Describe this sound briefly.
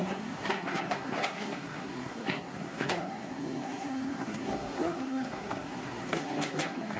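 Caterpillar 320D GC hydraulic excavator working: its engine and hydraulics run steadily under load while the steel bucket digs into, drags and spreads soil and rocks, giving frequent clanks, knocks and scraping.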